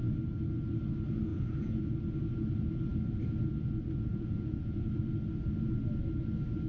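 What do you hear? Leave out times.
Steady cabin noise inside a Boeing 777-200 airliner on its descent to land: a loud low rumble of engines and airflow.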